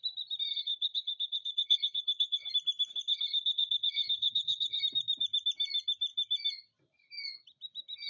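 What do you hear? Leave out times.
Two-day-old jungle bush quail chicks calling.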